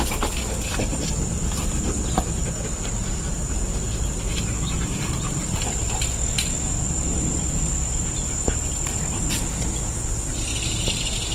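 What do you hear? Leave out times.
Steady high-pitched insect trill, with faint scattered clicks.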